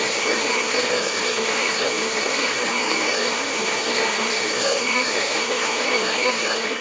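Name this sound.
coffee machine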